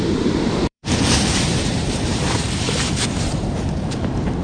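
Wind buffeting the microphone over the steady wash of breaking surf, broken off for an instant about a second in.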